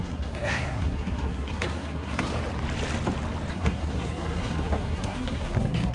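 Wind buffeting the microphone over water sloshing at the side of a small boat, with scattered splashes and knocks as a hooked snoek thrashes at the surface and is swung aboard. A faint steady hum runs under it, stopping near the end.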